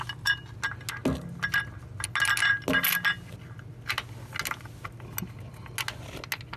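Small metal parts clinking and tapping irregularly as an oil filter adapter and its bolts are handled and set against the engine block, with two louder knocks about a second and three seconds in. A steady low hum runs underneath.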